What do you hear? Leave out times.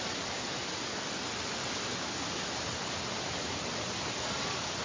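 Waterfall.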